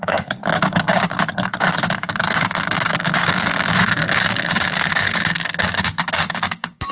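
Steel marbles rolling and clattering down a plywood ramp into a 3D-printed plastic marble divider, a dense rattle of clicks over a low rolling rumble as they fill its channels. Near the end, a sharp strike followed by a single ringing tone that holds and slowly fades.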